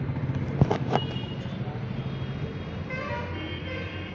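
Two sharp metallic clinks about a third of a second apart, a second in, as a steel T-handle box spanner knocks against metal, over a steady hum of road traffic.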